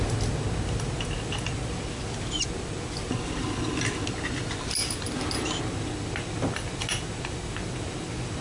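Small plastic clicks and ticks as the coupler assembly at the end of a model freight car is handled and fitted together, over faint room noise. The sharpest clicks come a little past halfway, two of them about two seconds apart.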